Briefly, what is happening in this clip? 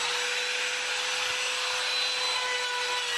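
Trim router switched on with a quick rising whine, running at a steady high whine as it cuts along a pine board's edge.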